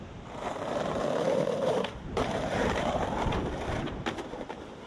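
Skateboard wheels rolling on pavement, building in loudness, then a sharp crack of the board about halfway through, followed by the board scraping along a concrete ledge and a few hard clacks as it comes off and lands.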